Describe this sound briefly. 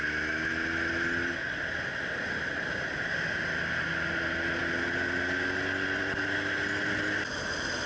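Motorcycle riding heard from an onboard camera.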